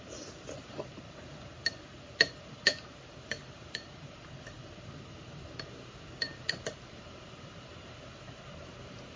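Spoon clinking against a small glass bowl while scooping food: a run of short ringing clinks about one and a half to three and a half seconds in, the loudest near the middle of that run, then a quicker cluster of three a few seconds later.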